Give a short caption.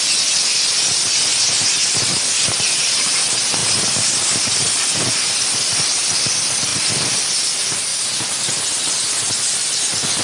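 20-bar steam car washer blowing dry steam from its hand lance onto a car's wheel and door panel.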